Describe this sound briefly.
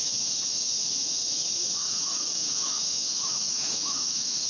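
Steady insect chorus: a continuous high-pitched drone that does not change, with faint scattered sounds beneath it late on.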